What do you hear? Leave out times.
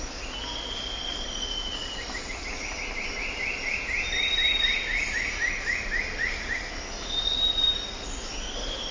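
Several songbirds singing over a steady background hiss.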